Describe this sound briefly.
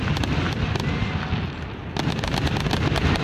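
Fireworks finale: a rapid, continuous barrage of booms and crackles.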